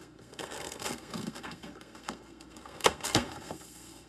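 Packing tape being peeled off a cardboard shipping box with a rasping tear, then the box's cardboard flaps being pulled open with a few sharp knocks and crackles.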